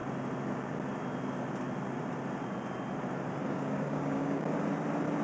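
Fire engine's engine running steadily, a loud drone with a few steady low hum tones that drop away near the end.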